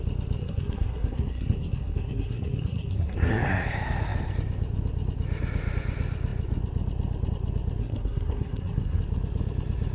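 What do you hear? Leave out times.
Harley-Davidson Sportster 1200's air-cooled V-twin idling steadily while the bike sits stopped.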